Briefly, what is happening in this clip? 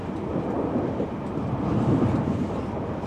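Siemens Nexas electric multiple unit running, heard from inside the carriage.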